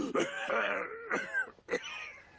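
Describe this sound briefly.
A man in a coughing fit: harsh, hacking coughs and throat clearing, broken by strained, voiced groans and gasps.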